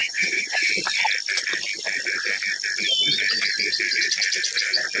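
Steady high-pitched chorus of calling insects and frogs, with a few curving bird whistles and a quick trill about four and a half seconds in.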